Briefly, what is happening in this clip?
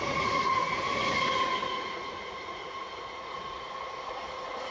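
Electric multiple-unit suburban train running through a station at speed, its wheels clattering over the rails.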